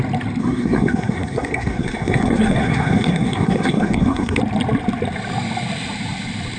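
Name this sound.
scuba bubbles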